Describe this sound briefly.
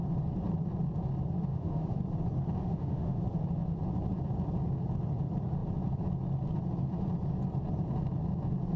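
Steady, loud drone of a Boeing 777-300ER in flight, heard inside the cabin: airflow and engine noise, deep and muffled, without change.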